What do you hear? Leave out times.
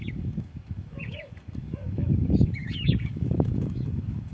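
Red-cowled cardinal singing: a run of short, quick chirping and whistled notes repeated through the whole stretch.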